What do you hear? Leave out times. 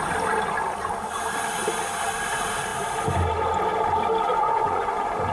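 Scuba diver breathing through a regulator, heard underwater.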